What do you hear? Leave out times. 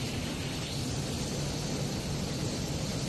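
Torrential, wind-driven rain pouring down in a violent storm: a dense, steady hiss with no breaks.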